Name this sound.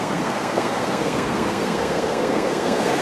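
river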